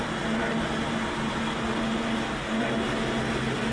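Focus 6090 UV flatbed printer running just after power-on, a steady hum and whir as its print-head carriage travels on its own toward the front limit sensor during the start-up homing routine.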